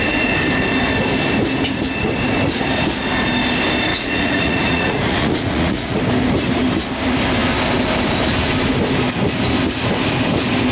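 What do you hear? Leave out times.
High-speed electric train rolling slowly into a station platform.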